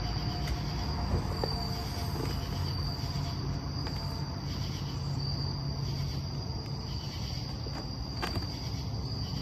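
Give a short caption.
Crickets chirping in a steady high pulsing trill, over a low steady rumble.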